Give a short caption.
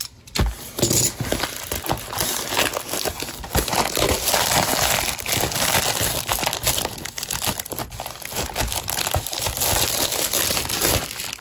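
Plastic shrink-wrap being torn and peeled off a cardboard trading-card hobby box, crinkling with many sharp snaps.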